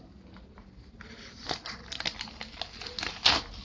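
A small sticker packet being torn open and crinkled by hand. Almost quiet for about the first second, then rustling and crackling, with the sharpest crackle near the end.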